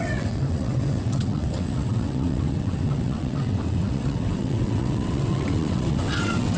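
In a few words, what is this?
rooster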